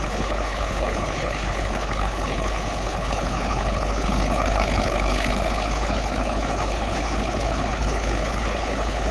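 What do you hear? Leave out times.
El Nasr 60 tractor's diesel engine running steadily under load while ploughing, pulling a tillage implement through dry soil.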